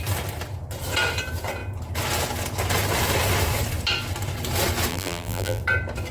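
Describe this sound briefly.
Fries being poured from a plastic bag into an air fryer basket: the bag rustles and the fries clatter against the basket, with a few sharp knocks, over a steady low hum.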